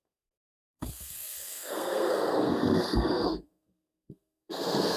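A man blowing up a balloon by mouth: two long, hissing breaths blown into it, about a second apart.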